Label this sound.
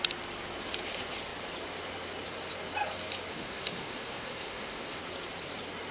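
animal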